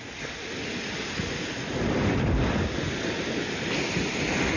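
Surf breaking on a beach, with wind buffeting the microphone. The noise swells to a loud low surge about halfway through and rises again near the end.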